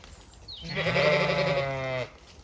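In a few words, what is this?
sheep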